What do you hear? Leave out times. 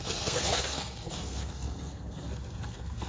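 Plastic bubble wrap rustling and crinkling in irregular bursts as a cardboard box is pulled out of it, over a steady low hum.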